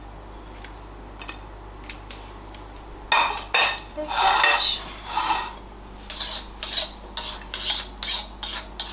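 Kitchenware clatter: two sharp metal knocks about three seconds in, then mixed vegetables tipped out of a stainless steel mesh strainer onto a plate, the strainer worked in a regular run of quick rasping strokes about two or three a second.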